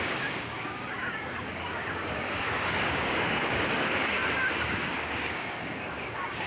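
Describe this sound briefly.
Small sea waves breaking on a sandy shore.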